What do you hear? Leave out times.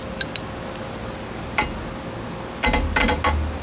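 Metal clicks and clinks of a headset press being fitted through a steel bicycle frame's head tube.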